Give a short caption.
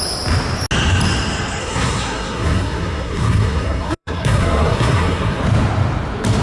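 A basketball dribbled on a hardwood gym floor, bouncing repeatedly, with sneakers squeaking sharply as the players cut and move. The sound drops out abruptly several times.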